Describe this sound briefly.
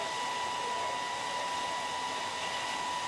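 Steady rushing noise of fire hoses and pumps running, with a steady high whine over it.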